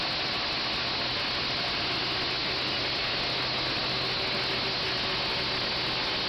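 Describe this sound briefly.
Vintage snowmobile's fan-cooled twin-cylinder engine running steadily, loud and close.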